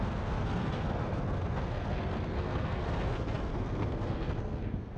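Wind buffeting the microphone of a camera in a moving car, a loud, steady rumble mixed with road noise. It eases a little near the end as the car slows.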